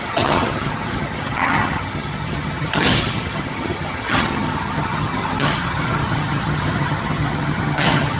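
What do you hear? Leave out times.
Honor guards' boots striking the pavement in a slow ceremonial march.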